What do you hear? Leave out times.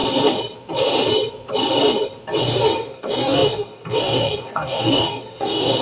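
Whirlpool 18 kg top-load washing machine agitating in its wash cycle.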